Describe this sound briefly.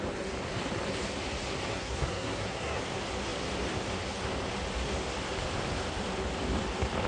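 Churning water of a moving tugboat's wake rushing steadily, over the constant hum of the tug's engines, with wind buffeting the microphone.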